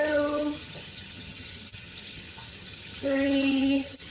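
Water pouring from a measuring cup into a slow cooker crock, a steady splashing rush for about two seconds in the middle. A woman's voice holds short level notes just before and near the end.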